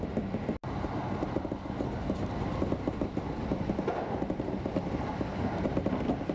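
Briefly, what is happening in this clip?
Kintetsu electric train running at speed, heard from inside the carriage: a steady rumble of wheels on rail with light clicking.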